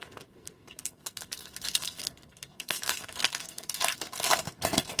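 Foil-lined Upper Deck hockey card pack wrapper crinkling and tearing as it is ripped open by hand, the crackling busiest and loudest in the second half.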